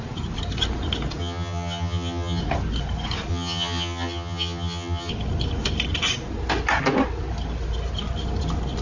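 Light metallic ticking and clinking as a small nut holding the ignition coil ground wires is worked off by hand, with two louder clinks about six and seven seconds in.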